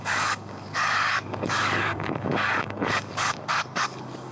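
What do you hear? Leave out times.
Aerosol cooking spray hissing in a dozen or so short spurts, the later ones shorter, as it coats a ceramic casserole pan.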